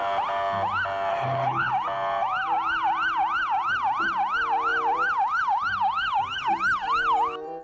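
Police car siren wailing: a few slower rising-and-falling sweeps first, then a fast, even yelp of about three sweeps a second, which cuts off suddenly near the end.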